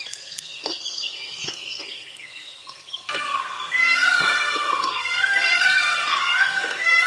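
A chorus of wild birds calling, with many repeated, overlapping gliding calls. The chorus thins to a few high calls and clicks for a couple of seconds, then comes back full about three seconds in.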